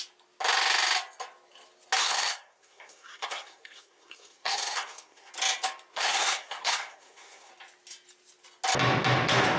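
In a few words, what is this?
hand tool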